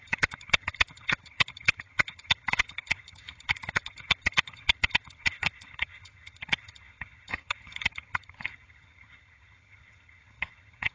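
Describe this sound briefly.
A GoPro camera on a dog's harness jostling as the dog moves: dense, irregular clicks and knocks of the camera housing and mount.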